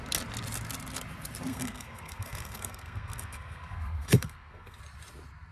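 Small plastic parts bag holding new A/C O-rings crinkling as it is torn open and handled, with a sharp click about four seconds in; after that the crinkling dies down.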